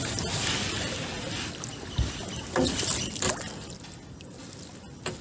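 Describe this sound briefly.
A wet fishing net being hauled over the side into a wooden boat: the mesh rustles and water trickles off it, with a few sharp knocks against the hull.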